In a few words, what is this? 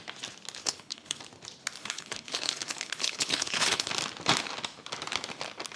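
paper bag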